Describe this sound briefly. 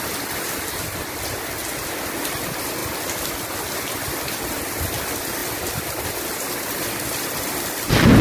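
Heavy rain falling steadily.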